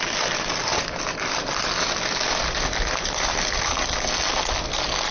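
Clear plastic bag of diamond-painting drill packets crinkling as it is handled, with irregular crackles throughout.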